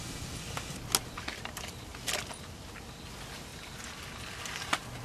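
A few light clinks and taps of dishes and utensils at a camp cooking pot, over a faint, steady low hum.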